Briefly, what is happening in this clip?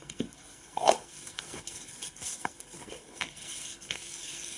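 Gloved hands handling a plastic jar of face-mask paste: scattered small clicks and taps of plastic with light rustling, a few sharper taps standing out.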